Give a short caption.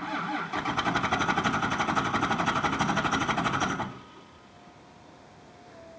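Starter cranking the cold Cummins 5.9-litre 24-valve inline-six diesel of a Dodge Ram 2500 at −20 °C, a cold-start attempt.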